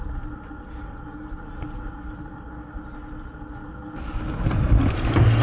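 Steady electric whine of a wearable camera gimbal's motors: several level tones held together, the motor noise that spoils the camera's own sound. About four seconds in, louder rumbling and knocks take over as a mountain bike rolls across a wooden ramp and jumps off it.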